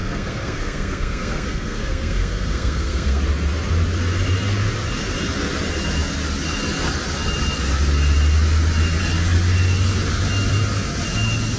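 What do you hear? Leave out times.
Road traffic: motor vehicle engines running and passing.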